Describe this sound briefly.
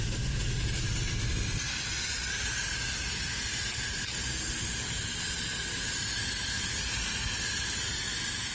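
Garden hose spray nozzle on its mist setting, giving a steady hiss of fine water spray as it wets dry-poured concrete so the dry mix can cure.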